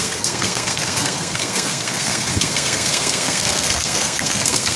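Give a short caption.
Steady rain falling, with many small scattered drop ticks.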